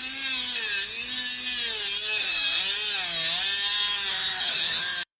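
Dremel rotary tool with a cutoff wheel grinding through a corroded seat-mounting bolt, a high whine that wavers in pitch as the wheel bites into the metal. It cuts off suddenly near the end.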